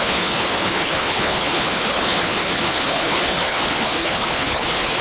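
Heavy rain falling steadily on leaves and ground, an even, unbroken hiss.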